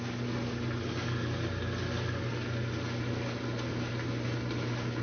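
Consul Cargo top-load washing machine humming steadily while it drains, the drain pump running at an even pitch.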